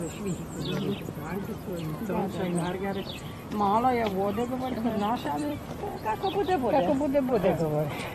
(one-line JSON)
{"title": "sheep crickets birds seagull ppl", "latitude": "44.43", "longitude": "15.06", "altitude": "-1", "timezone": "Europe/Berlin"}